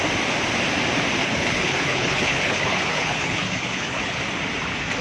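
Floodwater running through an underpass, a steady rushing hiss.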